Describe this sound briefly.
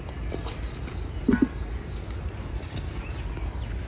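Birds chirping over a low steady outdoor rumble.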